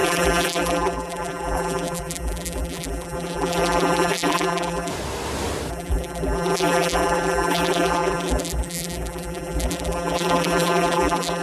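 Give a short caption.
A snowboard sliding on the moving carpet of an indoor revolving ski slope.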